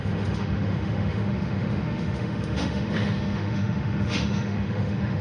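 Steady low machine hum, as from a running kitchen appliance, with a few faint soft ticks as fingers press and spread sticky sushi rice over a nori sheet.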